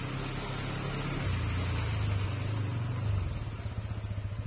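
Motorcycle engine running steadily while riding through shallow floodwater, with water splashing up around the wheels; the engine note drops lower about one and a half seconds in.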